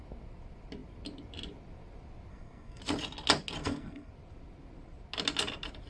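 Vintage toy action figures clicking and clattering against one another and the tiled tabletop as they are handled and set down, in two short flurries about two and a half and five seconds in.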